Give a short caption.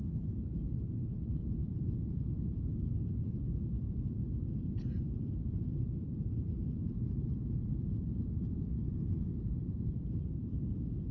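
Cabin noise of a Boeing 737-800 during takeoff: a steady low rumble from its CFM56-7B engines and the airframe.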